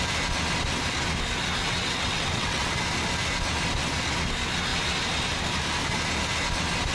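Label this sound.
vacuum truck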